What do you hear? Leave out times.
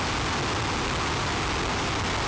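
RS-25 liquid-hydrogen/liquid-oxygen rocket engine running steadily during a static hot-fire test: a loud, even rushing noise that holds without change.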